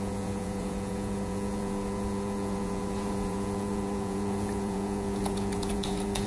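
A steady low electrical hum made of several held tones. Near the end come a few soft computer-keyboard keystrokes.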